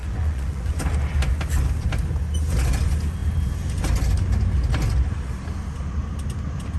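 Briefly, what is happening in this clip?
Low road and engine rumble heard inside the cabin of a car driving through city streets, with scattered clicks and knocks.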